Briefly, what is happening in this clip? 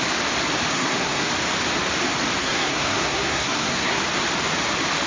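Steady, dense rushing of fast water from a mountain stream or waterfall in a gorge.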